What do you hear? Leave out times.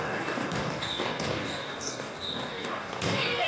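Basketball game sounds in a large echoing gymnasium: indistinct voices of players and spectators calling out throughout, with the ball bouncing on the hardwood court and many short sharp knocks.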